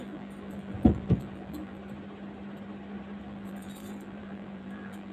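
Two dull knocks in quick succession about a second in, over a steady low hum, with faint small clicks.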